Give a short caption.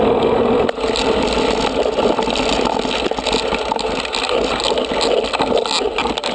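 Wind rushing over a bike-mounted camera's microphone while riding a mountain bike, with tyres rolling and the bike and camera mount rattling over rough trail.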